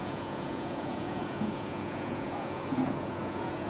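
Steady drone of fire truck engines running their pumps, with two short louder sounds about one and a half and three seconds in.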